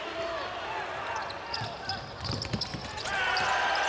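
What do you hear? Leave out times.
Basketball game sound in an arena.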